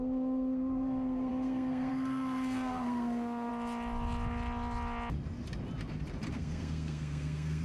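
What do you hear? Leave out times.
Cross-country rally cars driven hard on dirt tracks, one after another. Their engines rev high and drop back at each gear change.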